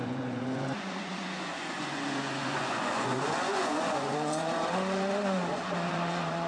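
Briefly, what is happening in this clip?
Toyota Celica's four-cylinder engine driven hard round a course, its pitch climbing and falling again and again as the car accelerates, shifts and slows for corners.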